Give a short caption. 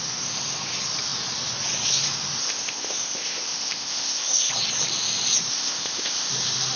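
Lawn sprinkler head spraying water.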